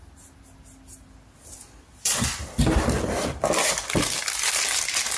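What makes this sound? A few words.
plastic wrapper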